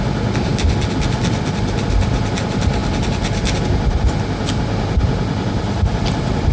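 Long acrylic fingernails scratching and picking along a parting in a dry, flaking scalp: faint, crisp little scratches and ticks, in a dense run through the first half and scattered after.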